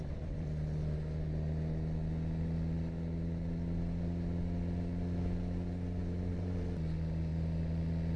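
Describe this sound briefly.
Suzuki GSX-R1000 K7 inline-four engine running at a steady cruise while riding.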